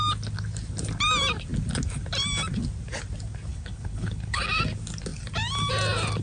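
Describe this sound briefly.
Newborn kittens mewing.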